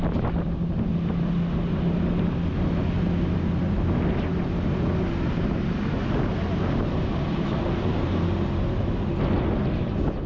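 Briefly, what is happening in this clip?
Cruise boat under way, its engines giving a steady low hum beneath the rush of the churning wake, with wind buffeting the microphone on the open deck.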